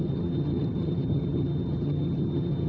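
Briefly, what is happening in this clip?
Cabin noise of a turboprop airliner in flight: the engines and propellers give a steady, even drone.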